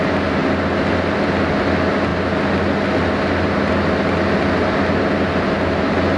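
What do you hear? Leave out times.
Sightseeing cruise boat's engine running steadily, heard on board: a constant low hum with a few steady tones over a wash of water and wind noise.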